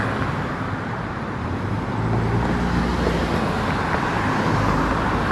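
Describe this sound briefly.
Road traffic on a multi-lane street, cars going by one after another.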